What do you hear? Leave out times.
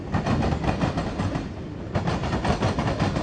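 Freight train tank cars rolling past close by, steel wheels clacking over the rail joints.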